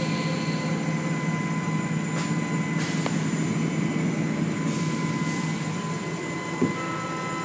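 Automatic car wash running, heard through a viewing window: spinning cloth brushes and water spray over a steady machine hum. There are several short high hisses and a single thump near the end.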